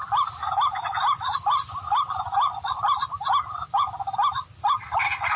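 Rail (tikling) calling: a steady string of short, rising notes, about three a second.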